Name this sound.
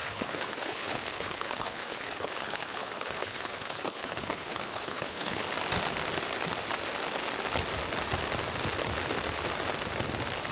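rain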